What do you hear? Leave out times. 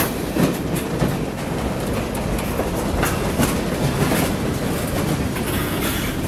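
Freight train boxcars and covered hoppers rolling past close by: a steady rumble of steel wheels on rail, with clickety-clack and scattered knocks as the wheels cross rail joints.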